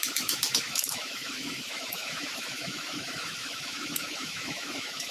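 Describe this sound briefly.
Five short bursts of quick, sharp clicking and tapping as a screwdriver is worked against small wooden sticks on a hard stone terrazzo floor. A steady hiss runs underneath.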